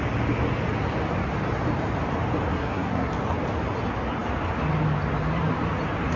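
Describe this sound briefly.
Steady road traffic on a busy city street: a continuous low rumble of passing cars and engines.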